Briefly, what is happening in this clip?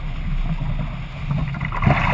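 Water rushing and slapping against the hull of a Hobie Adventure sailing kayak as it runs through choppy water in a strong breeze, with steady wind rumble on the microphone.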